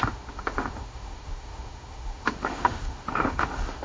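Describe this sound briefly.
Irregular small clicks and taps, in clusters, from fingers tapping and handling a handheld XTOOL D8 scan tool's touchscreen tablet, over a faint steady hum.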